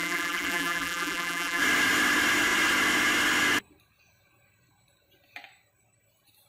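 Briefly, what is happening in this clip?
Electric mixer grinder running at full speed, grinding rice into flour.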